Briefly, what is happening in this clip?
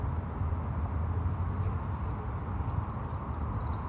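Outdoor daytime ambience: a steady hum of distant road traffic.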